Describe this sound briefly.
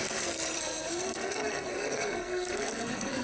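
Brushed 550-size electric motor and geared drivetrain of a 1/10 RC rock crawler whining, its pitch rising and falling as the throttle is worked over rock. A few scrapes of tyres on stone are mixed in.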